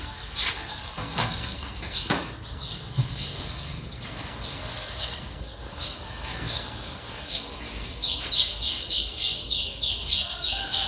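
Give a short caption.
Small birds chirping.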